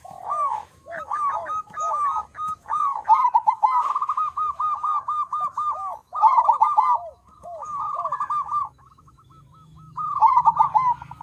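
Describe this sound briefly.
Perkutut crossing (zebra dove) cooing: short phrases of quick, rattling coos, repeated over and over with brief pauses between them.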